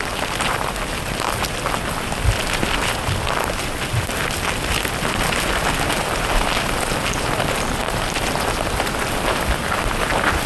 Šventupys, Lithuania, anthill activity
Anthill activity recorded with diy "stick" contact microphone